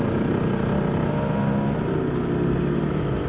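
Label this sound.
dirt bike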